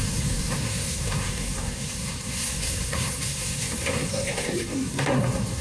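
Large knife cutting through a paper-wrapped grilled shawarma on a stainless-steel counter, with one sharp knock near the end as the blade meets the steel. Steady sizzling of frying runs underneath.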